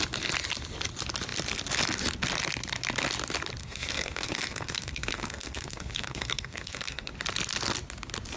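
Clear plastic bag crinkling faintly and irregularly as the test leads and probes inside it are handled.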